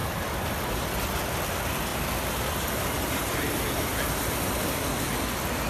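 Standard gauge tinplate toy steam locomotive and a long train of hopper cars running past close by on metal track, a steady rumbling rattle of wheels and motor, over crowd hubbub in a large hall.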